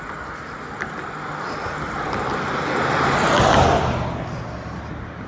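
A motor vehicle passing close by on the bridge roadway: its tyre and engine noise builds over a couple of seconds, peaks about three and a half seconds in, then fades away.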